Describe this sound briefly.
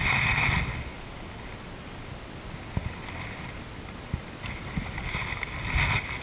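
Wooden beehive parts being handled as the hive is opened and a frame is lifted out: scattered knocks, scrapes and rustles.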